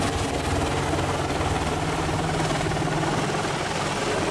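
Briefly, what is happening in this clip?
AH-64D Apache Longbow attack helicopter in flight, its rotors and twin turboshaft engines running steadily and loudly, with a low steady hum and a faint high whine over the rush of the rotors.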